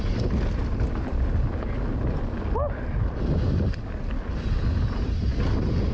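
Wind rushing over the microphone and the downhill mountain bike's tyres running fast over a dirt trail, with small clicks and knocks from the bike. A short rising squeak about two and a half seconds in.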